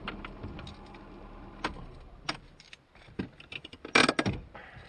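Inside a small car just stopped: a low engine hum dies away about halfway through, among a run of sharp clicks and light metallic jingling, typical of an ignition key and cabin fittings being handled.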